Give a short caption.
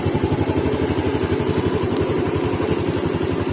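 A TVS Jupiter scooter's single-cylinder four-stroke engine idling steadily with an even, fast pulse. It has just been started by the anti-theft alarm's remote ignition button.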